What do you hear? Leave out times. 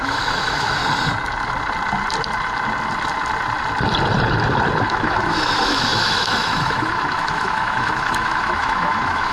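Scuba diver's underwater breathing.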